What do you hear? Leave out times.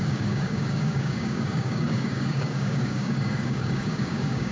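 Steady low roar of a commercial wok range, its gas burner and blower fan running.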